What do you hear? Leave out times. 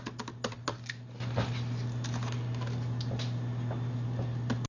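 Typing on a computer keyboard.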